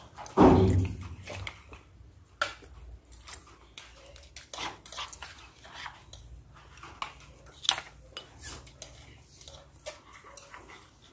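Clinks and clicks of spoons and chopsticks against ceramic bowls and plates during a meal, scattered irregularly, with a louder low thump about half a second in.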